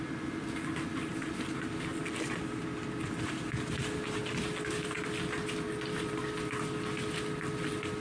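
Light, irregular scratching and tapping of paws and claws on a floor mat as a kitten scuffles with a corgi's tail, with a couple of louder knocks about three and a half seconds in, over a faint steady hum.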